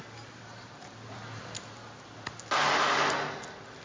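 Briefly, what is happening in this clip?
Bicycle being worked on with metal hand tools: scattered clicks and clinks of metal parts.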